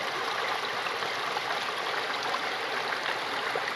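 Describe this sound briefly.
Shallow rocky stream running over moss-covered boulders: a steady rush of flowing water.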